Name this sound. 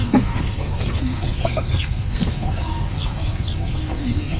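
poultry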